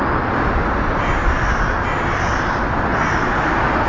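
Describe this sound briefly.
City street traffic: cars driving past with engine and tyre noise.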